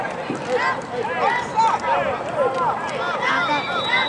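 Many overlapping voices of children and adults calling out and talking at once, with no single voice clear.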